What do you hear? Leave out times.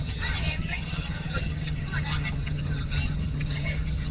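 A motor engine running at a steady pitch throughout, under the talk and calls of a crowd of people.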